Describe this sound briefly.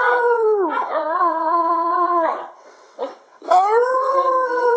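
Basenji howling.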